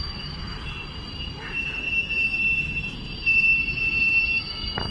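ICF passenger coaches rolling past with the steady high-pitched squeal of steel wheels over a low running rumble, the squeal loudest midway. A sharp double clank comes about five seconds in.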